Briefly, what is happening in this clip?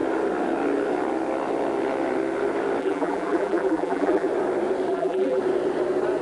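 Several speedway motorcycles racing, their single-cylinder engines running continuously at high revs through the laps.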